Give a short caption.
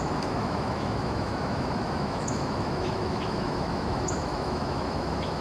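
A steady, high insect trill.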